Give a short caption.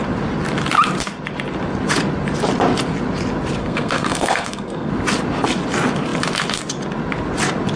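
Glossy slime with soft clay pieces being kneaded and squeezed by hand, giving irregular sticky clicks and pops.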